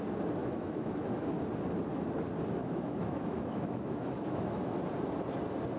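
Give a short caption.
Steam train running along its track, heard from an open carriage: a steady noise of the carriages and wheels on the rails.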